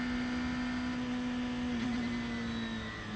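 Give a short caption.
Radical open-cockpit race car's engine heard onboard, accelerating hard through the gears.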